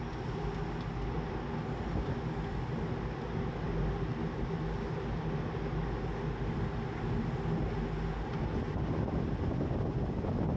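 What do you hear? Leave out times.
Steady rolling noise of a racing bunch of road bicycles heard from a bike-mounted camera at about 50 km/h: tyres humming on asphalt and drivetrains whirring.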